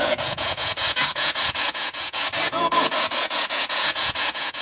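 Spirit box sweeping through radio stations: hissing static chopped into rapid even bursts, about eight a second, with a brief voice-like snatch about three seconds in.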